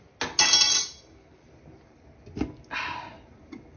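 Aluminium stockpot and its lid being handled and the lid set on: a couple of sharp knocks, then a bright metallic clatter lasting about half a second in the first second, with a single knock and a brief scrape near the end.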